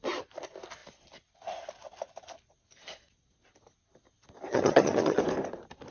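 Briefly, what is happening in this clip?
Hands working soft clay over glass dishes of sequins and glitter.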